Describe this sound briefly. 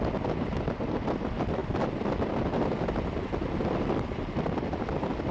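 Steady rushing road and wind noise of a car travelling at speed, heard from inside the vehicle, with no clear engine tone.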